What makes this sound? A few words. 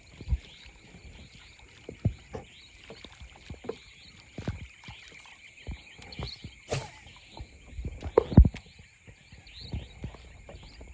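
insects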